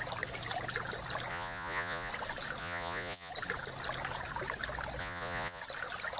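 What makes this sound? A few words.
white-eye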